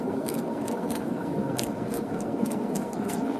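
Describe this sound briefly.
Sulcata tortoise biting and tearing romaine lettuce leaves.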